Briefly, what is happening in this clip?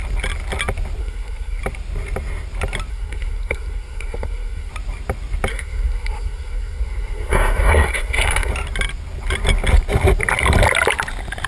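Pond water splashing and sloshing around a camera held at and below the surface, in two louder noisy stretches.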